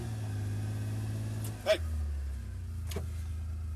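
Engine of an open-sided, roll-caged vehicle running steadily at idle; its low note steps down in pitch about two seconds in. Two short vocal sounds break in briefly.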